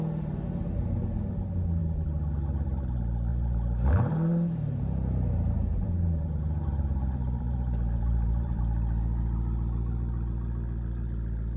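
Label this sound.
car engine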